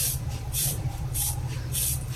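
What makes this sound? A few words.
scissors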